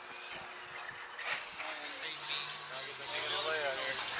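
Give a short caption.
Background voices of people talking, with noise from radio-controlled buggies driving on the track.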